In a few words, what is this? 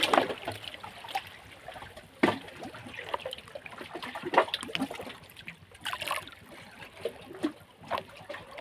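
sea waves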